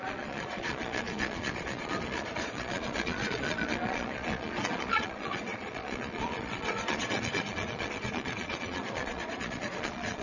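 Toothbrush bristles scrubbing the bare circuit board of an MSI GeForce GTX 1050 Ti graphics card, a faint scratchy rasp in quick back-and-forth strokes. A single sharp click stands out about four and a half seconds in.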